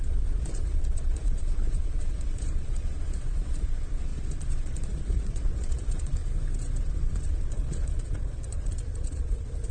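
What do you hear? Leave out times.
Car engine and running gear heard from inside the cabin while driving slowly over rough ground: a steady low rumble.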